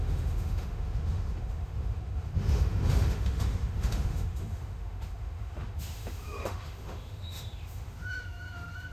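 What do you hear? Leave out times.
Double-decker bus heard from inside its upper deck: a steady low rumble of engine and road with the body rattling and knocking over a bumpy street.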